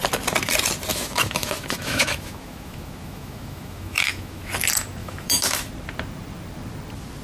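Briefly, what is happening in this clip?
Foil and packaging crinkling loudly as a chocolate surprise egg is unwrapped, in several long stretches with short breaks.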